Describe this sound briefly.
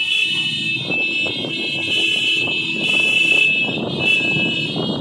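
A group of motorcycles riding slowly together in procession, engines running, under a loud, shrill high-pitched tone that holds steady almost throughout with brief breaks.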